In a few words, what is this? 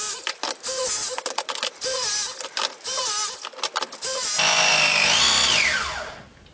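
press tool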